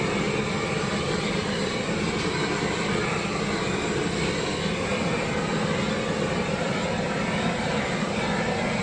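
Handheld gas blowtorch running with a steady, unbroken rush of flame over food on a grill.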